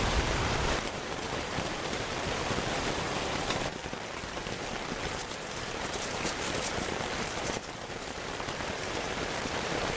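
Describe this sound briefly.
Heavy rain falling steadily on a tarp and the ground around it, a loud, even hiss whose level steps up or down abruptly several times.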